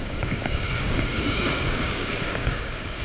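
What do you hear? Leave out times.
Strong wind buffeting the microphone with a steady low rumble, over surf washing up the sand.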